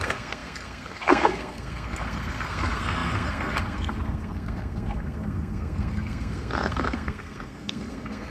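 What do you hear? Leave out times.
Seawater lapping at the shore under a low steady rumble.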